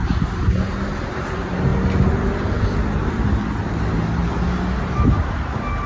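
Low, steady rumble of vehicle traffic, with a faint engine hum rising over it in the middle.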